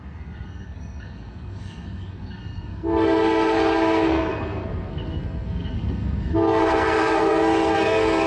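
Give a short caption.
Norfolk Southern diesel freight locomotive sounding its multi-note air horn in the grade-crossing pattern, long, long, short, long, as the train approaches.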